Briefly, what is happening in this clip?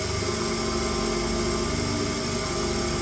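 Proxxon PD 250/e mini lathe running steadily while turning a chromoly steel bar, its motor and drive giving an even mechanical whir.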